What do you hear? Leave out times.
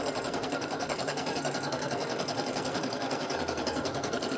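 Brother PE800 embroidery machine stitching a patch, its needle and motor running at a steady pace.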